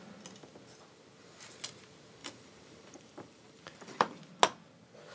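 Scattered light clicks and taps of small parts being handled at a workbench, with two sharper clicks near the end.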